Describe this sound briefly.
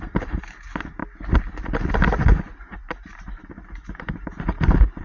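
Mountain bike riding a rough dirt trail, heard from a helmet-mounted camera: many knocks and rattles from the bike jolting over the ground, over an uneven rumble of wind on the microphone that swells and fades.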